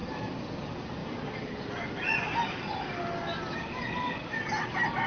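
A rooster crowing twice, each call ending in a falling pitch, over a steady low city hum.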